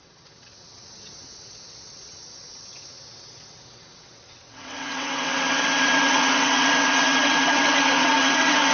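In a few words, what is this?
vacuum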